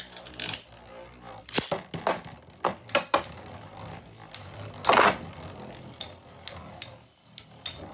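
Two metal Beyblade spinning tops whirring in a plastic stadium and repeatedly clashing. A low steady hum runs under sharp metallic clinks and knocks at irregular intervals, the loudest hit about five seconds in.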